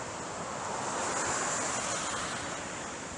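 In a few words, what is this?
wind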